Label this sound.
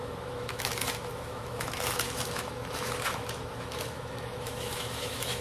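plastic packet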